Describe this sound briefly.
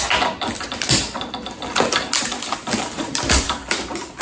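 Cardboard box being opened by hand: irregular clicks, taps and scratches of fingers on the cardboard and tape as the flaps are worked open.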